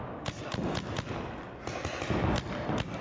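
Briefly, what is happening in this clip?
Paintball markers firing.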